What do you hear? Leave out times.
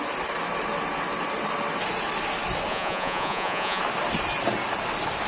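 A pot of fish broth with taro and winged beans boiling hard on the stove, a continuous steady bubbling hiss.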